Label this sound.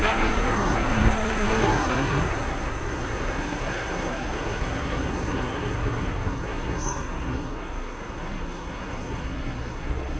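coach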